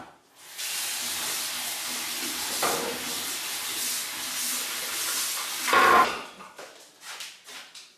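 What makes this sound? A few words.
kitchen tap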